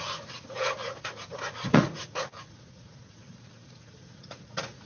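A utensil stirring and scraping in a non-stick frying pan of simmering mackerel in tomato sauce, knocking against the pan several times in the first two and a half seconds. Then the pan simmers more quietly, with one more knock near the end.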